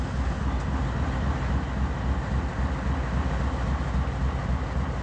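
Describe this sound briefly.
Norfolk Southern diesel locomotive approaching at speed, its engine running with a steady low drone over the train's rolling noise.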